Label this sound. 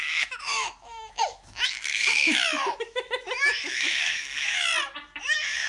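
baby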